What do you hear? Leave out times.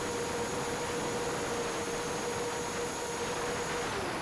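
FPV quadcopter's electric motors and propellers whining, heard close from the onboard camera.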